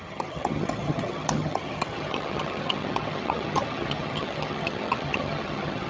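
Knife blade chopping chilies inside a coconut-shell bowl: irregular sharp clicks, about three a second, stopping near the end, over the steady rush of a stream.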